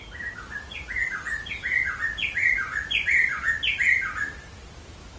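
A bird singing in the bush: a quick run of short falling whistles, about four a second, alternating higher and lower notes, growing louder and then stopping about four and a half seconds in.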